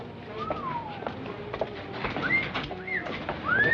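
Wolf whistles from a group of men: a falling whistle about half a second in, two short rising whistles past the middle, and a louder rising-then-falling wolf whistle near the end.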